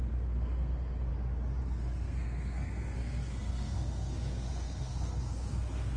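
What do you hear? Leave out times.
A cabin cruiser motorboat passing close at speed.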